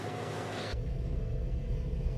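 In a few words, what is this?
boat engine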